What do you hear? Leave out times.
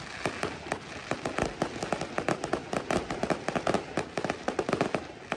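Fireworks display: rapid volleys of sharp bangs and dense crackling from bursting aerial shells and ground-fired effects.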